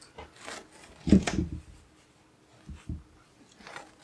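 Cloth rustling and swishing as punch needle foundation fabric is spread over a gripper strip frame, with a louder swish and soft bump about one and a half seconds in, then a few light taps.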